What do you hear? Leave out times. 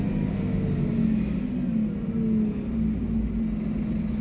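Scania K230UB bus's rear-mounted five-cylinder diesel engine heard from inside the passenger cabin as the bus drives, pulling and easing off in turn, with a whine that rises and falls in pitch several times.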